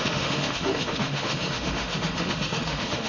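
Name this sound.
train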